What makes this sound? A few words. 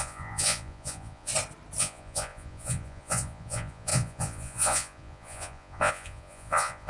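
lettuce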